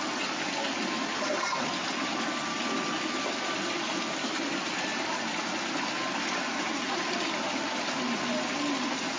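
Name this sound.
knife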